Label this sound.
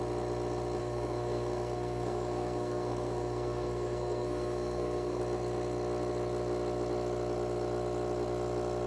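coffee machine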